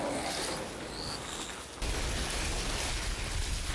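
Tall grass and reeds rustling as a person pushes through them. About halfway a low wind rumble on the microphone comes in suddenly.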